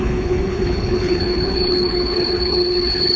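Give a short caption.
CSX freight train rolling by, its wheels squealing against the rails in long, thin high-pitched whines that drift slowly in pitch, over a steady low drone.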